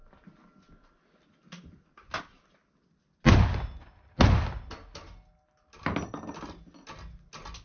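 Two black-powder gunshots about a second apart, aimed at steel plate targets, followed by a quick run of small metallic clicks and clatters from the shooter handling his gun.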